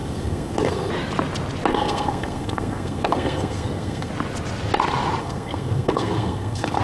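Tennis ball struck by rackets in a serve and baseline rally: six sharp pops about one to one and a half seconds apart, the serve first, with fainter ball bounces between them.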